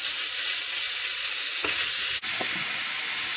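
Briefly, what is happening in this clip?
A kitchen knife cutting through an onion onto a wooden cutting board, a series of irregular chopping strokes.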